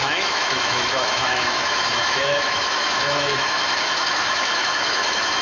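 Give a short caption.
Airless paint sprayer's pump running steadily, with a constant whine, while paint is pushed through the spray gun into a bucket to flush the old material out of the line and prime it.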